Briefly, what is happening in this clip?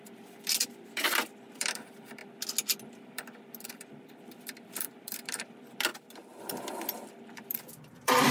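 Clicks of a chuck key and metal handling as a small steel part is clamped in a metal lathe's three-jaw chuck.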